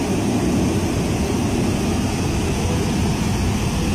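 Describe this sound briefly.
Water discharging in bulk through Tarbela Dam's spillways and tunnels: a loud, steady rush with a deep rumble, unchanging throughout.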